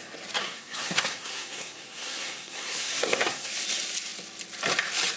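Bubble wrap and plastic packaging crinkling and rustling, with many small clicks and knocks against the cardboard box, as a bubble-wrapped car vacuum cleaner is lifted out.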